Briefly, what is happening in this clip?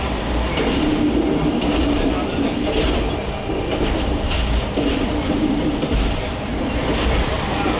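NOHAB 100 series diesel railcar under way: a steady, fluctuating engine and running drone, with wheels clicking now and then over the rails.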